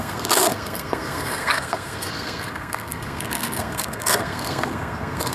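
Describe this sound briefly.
Handling noise from fitting a seat bench to an inflatable boat: scattered clicks and knocks.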